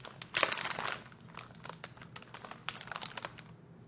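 Plastic food bag crinkling as it is handled, loudest about half a second in, then lighter rustles and clicks that die down near the end.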